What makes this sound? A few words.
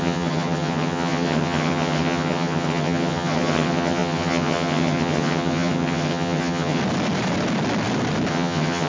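firecrackers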